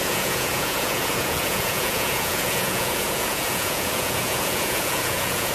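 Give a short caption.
Water jets from a fireboat's deck outlets spraying and splashing steadily onto the lake surface, with a low steady engine hum underneath.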